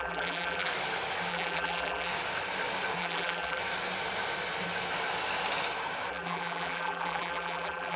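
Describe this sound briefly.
Drill press running with a polishing wheel in its chuck while a brass piece on a wooden block is held against the spinning wheel: a steady motor hum under a scrubbing hiss that changes in strength a few times.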